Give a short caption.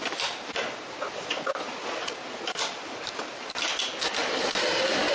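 Irregular sharp clicks and taps of a palm socket wrench set being handled, metal pieces knocking together.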